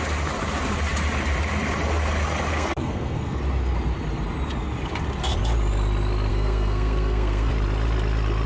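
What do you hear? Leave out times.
Military truck's engine running while driving, heard from inside the open cab.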